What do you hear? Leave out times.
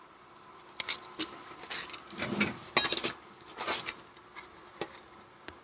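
Handling noise from a CFL bulb's opened plastic base and circuit board being picked up and turned over in the hands.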